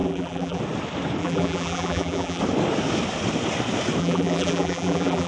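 Wind buffeting the microphone over the wash of choppy water, a steady noise with no engine tone in it; the breeze has freshened.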